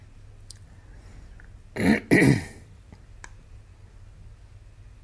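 A person clearing their throat: two quick rasps about one and a half seconds in. A few faint clicks are heard around it.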